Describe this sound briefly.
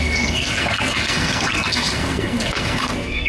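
Birds chirping in repeated short bursts, with clinks and splashes from dishes being washed by hand in water.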